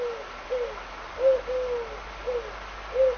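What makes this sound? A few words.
dove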